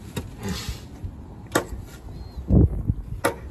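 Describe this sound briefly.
A freshly sharpened handmade knife chopping into a wooden board to test its edge.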